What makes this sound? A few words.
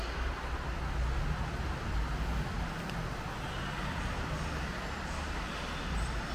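monorail train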